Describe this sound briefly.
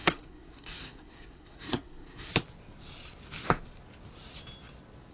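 Peeled potatoes and vegetables knocking down onto a plastic cutting board.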